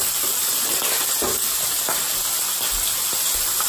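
Bacon strips and a sausage patty frying in a skillet in their rendered fat: a steady sizzle with scattered small pops.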